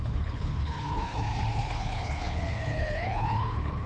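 Emergency vehicle siren wailing in a long, slow falling sweep that turns and rises again about three seconds in, over a steady low rumble.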